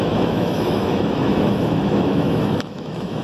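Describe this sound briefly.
A CSX mixed freight train's cars rolling past close below: a steady rumble of steel wheels on rail.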